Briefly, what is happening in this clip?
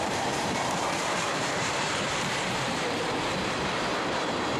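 Tank cars of a Norfolk Southern manifest freight train rolling steadily past, their steel wheels rumbling and clattering over the rails.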